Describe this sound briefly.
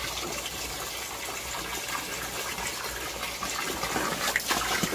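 Water from a garden hose pouring steadily into a plastic bucket of sugar, a continuous gushing splash as the bucket fills for sugar-syrup bee feed.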